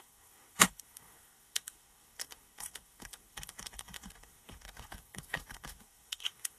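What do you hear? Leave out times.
Irregular light clicks and taps of plastic on plastic: a mini ink cube being dabbed onto a clear stamp and a stamping platform being handled and pressed down.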